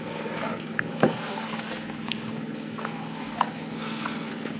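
A longtail boat's engine running steadily, heard as a low even hum. Light ticks are scattered through it, with one small knock about a second in.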